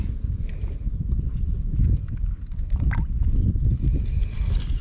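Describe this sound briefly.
Wind buffeting the microphone in uneven gusts, with a few faint clicks.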